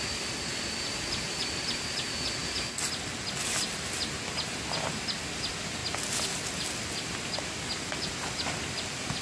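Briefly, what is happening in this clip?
A plastic spoon scooping rice from a plastic tub and a plastic bag crinkling, heard as a few brief scrapes and rustles over a steady outdoor hiss.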